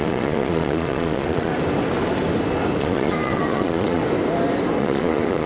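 Steady, loud engine and runway noise heard from inside the cabin of an Airbus A320 accelerating on its takeoff roll, its engines at takeoff power.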